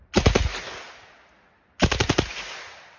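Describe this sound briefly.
A MAT-49 submachine gun rechambered to 7.62x25mm Tokarev firing full-auto.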